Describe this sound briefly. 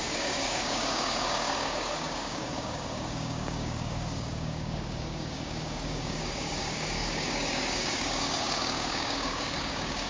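Chiltern Railways Class 165 diesel multiple unit pulling into the platform and standing with its underfloor diesel engines running.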